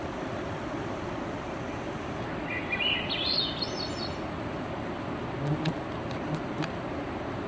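A bird sings a short phrase of quick notes stepping upward in pitch about three seconds in, over steady background noise. A few sharp clicks follow around six and seven seconds in.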